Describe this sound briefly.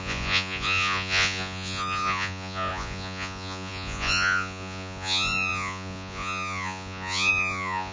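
Kittens meowing.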